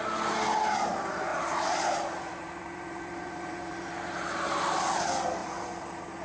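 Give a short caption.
Traffic passing on a wet highway, three vehicles swishing by in turn, each swelling and fading with a falling pitch. Under them a steady hum from the flatbed tow truck's hydraulic winch, running as it pulls the car onto the bed.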